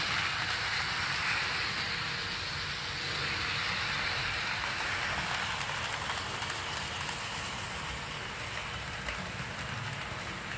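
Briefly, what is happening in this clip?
HO scale model diesel locomotive running on the layout track, a steady whir and rattle of its electric motor and wheels rolling on the rails.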